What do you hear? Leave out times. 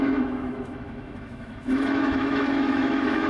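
Union Pacific Big Boy 4014's steam whistle sounding two long, steady blasts on one low chord.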